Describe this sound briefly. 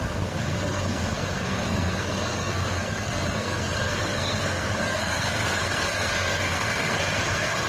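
Nilgiri Mountain Railway X class rack-and-pinion steam locomotive moving slowly while shunting, with a steady hiss of steam.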